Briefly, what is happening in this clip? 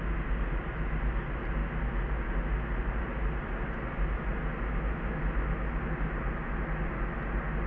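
Steady, soft layered sleep noise, deep and muffled, with its weight in the low rumble and no hiss on top.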